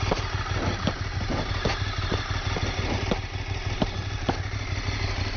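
Ducati 848 Evo's L-twin engine running steadily at idle, with boot footsteps on pavement landing about every half second.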